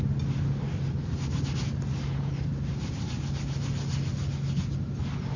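Hands rubbing roasted glutinous-rice flour and sugar together in a bowl: repeated dry, scratchy rubbing strokes as the sugar is worked into the flour. A steady low hum runs underneath.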